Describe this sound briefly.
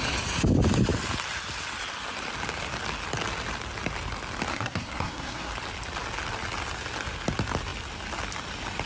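Heavy rain falling on a wet street.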